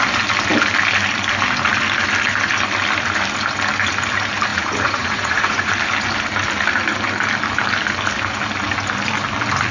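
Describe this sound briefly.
Kebab patties dipped in egg frying in a large pan of hot oil: a steady sizzle with dense fine crackling.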